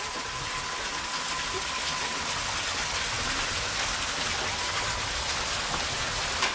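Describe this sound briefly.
A steady, rain-like hiss of noise with a few sharp clicks scattered through it.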